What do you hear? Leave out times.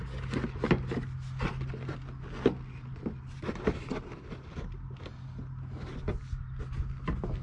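A hard plastic ATV footrest knocking and scraping against the quad's metal frame as it is held up and shifted into place: irregular clicks and knocks, over a steady low hum.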